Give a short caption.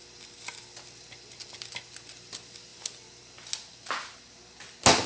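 A few scattered clicks and knocks of utensils.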